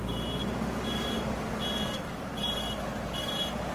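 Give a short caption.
JCB 3DX backhoe loader's diesel engine running under load as the machine works gravel with its front bucket.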